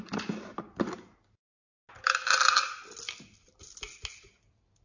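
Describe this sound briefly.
Plastic butterfly sequins and pearl beads being handled and sprinkled onto a tub of fluffy slime.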